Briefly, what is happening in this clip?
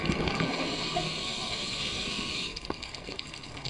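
Scuba diver's exhaled bubbles from the regulator.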